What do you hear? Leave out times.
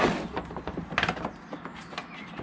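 Plastic clicks, knocks and rustling as a pollen (cabin) filter is pushed and worked into its plastic housing.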